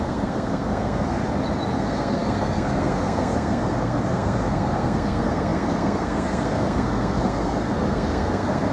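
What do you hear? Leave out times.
Steady rumble of vehicles and traffic, with no crossing alarm sounding.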